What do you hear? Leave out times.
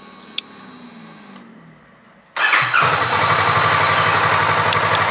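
Kawasaki Vulcan S motorcycle's 649 cc parallel-twin engine started after a couple of clicks.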